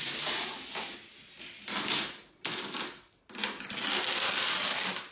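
A small toy car rolling and rattling along a plastic racetrack, then a line of dominoes clattering as they topple in a chain, a long run of quick clicks over the last couple of seconds.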